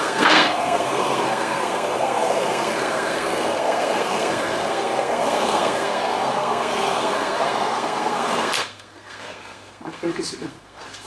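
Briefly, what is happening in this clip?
Handheld torch burning with a steady rushing noise as it is played over a wet acrylic pour painting.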